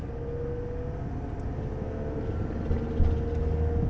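Campervan driving, heard from inside the cab: a steady low rumble of engine and tyres on the road, with a faint tone that rises slightly. A brief thump comes about three seconds in.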